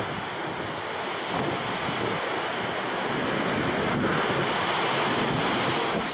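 Wind buffeting the camera microphone on a moving e-bike: a steady rushing that swells gently through the middle and eases near the end, with a brief gust just after the start.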